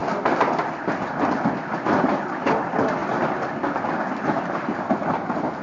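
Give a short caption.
Heavy hailstorm: hailstones pelting the pavement and parked cars in a dense, steady clatter of countless small impacts, mixed with rain.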